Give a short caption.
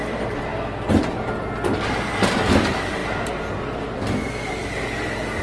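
Knocks and clunks of a framed perspex gun-turret cupola being set down and shifted on its metal turret ring, over steady workshop hum.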